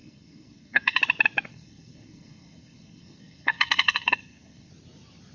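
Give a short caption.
Common moorhen calling.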